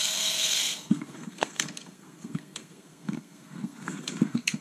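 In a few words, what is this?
electric screwdriver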